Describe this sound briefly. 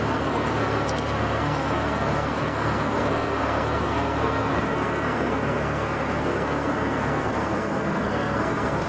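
Engines running steadily on an airfield runway.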